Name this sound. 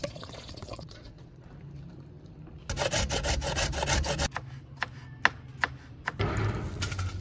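deep frying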